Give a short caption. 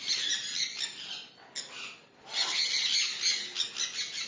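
A flock of sun conures calling together: many overlapping shrill squawks and chatter that come in waves, with short lulls now and then.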